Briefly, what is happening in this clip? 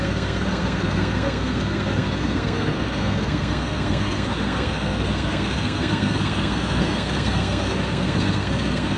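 Steady running of diesel engines: a Hyundai wheeled excavator at work and a farm tractor idling beside it.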